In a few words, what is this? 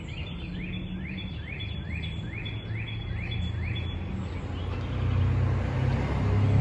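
car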